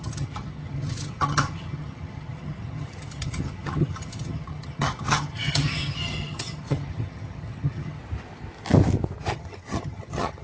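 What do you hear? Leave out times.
A kitchen knife cutting a peeled taro root into chunks, the pieces dropped clinking into an aluminium colander: irregular taps and clicks, with two brief scraping passages.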